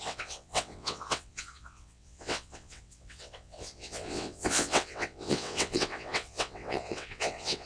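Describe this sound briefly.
Crunching and chewing of a crisp breaded, deep-fried pork cutlet (tonkatsu): an irregular run of sharp crunches.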